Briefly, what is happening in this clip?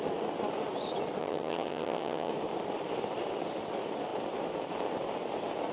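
Steady rushing outdoor noise picked up by the nest camera's microphone, like wind or rain.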